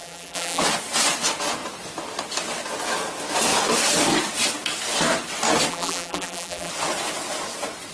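Cardboard box with cardboard divider partitions rustling, scraping and knocking as a cat climbs about inside it. The irregular knocks and scrapes start about half a second in and are loudest around the middle.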